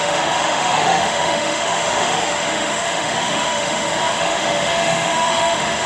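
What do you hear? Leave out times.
Milling machine face-milling the flange of a cylinder-block casting with a spinning face-milling cutter.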